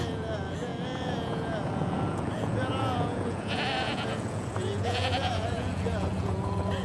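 Sheep bleating again and again, short wavering calls, over a steady low engine hum.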